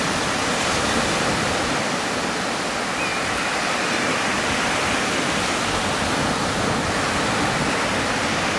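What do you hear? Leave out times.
Ocean surf.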